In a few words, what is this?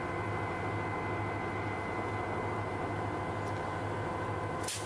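locomotive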